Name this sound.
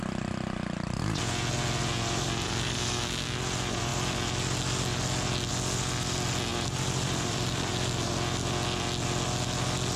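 string trimmer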